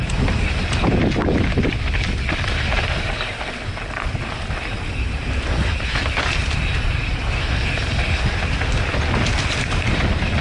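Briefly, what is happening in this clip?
Mountain bike riding down a rough dirt singletrack: wind buffeting the camera microphone in a heavy low rumble, with repeated sharp clicks and knocks as the bike rattles over bumps.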